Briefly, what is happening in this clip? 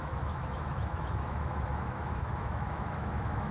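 A steady, high-pitched insect trill over a low rumble on the microphone.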